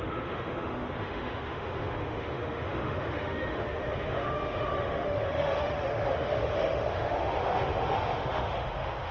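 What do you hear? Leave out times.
Airbus A320-214 airliner's CFM56 jet engines on final approach: a steady rumble with a high whine. It grows louder as the plane comes in low, and the whine tones slide down in pitch as it passes.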